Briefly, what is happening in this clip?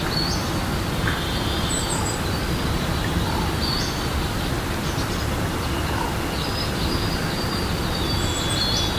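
Forest stream rushing over rocks with a steady rush, while songbirds chirp and call throughout.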